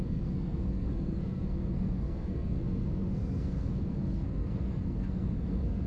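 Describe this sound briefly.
Steady cabin noise inside an Airbus A220 on the ground, its Pratt & Whitney PW1500G geared turbofans at idle: an even rumble with a steady low hum.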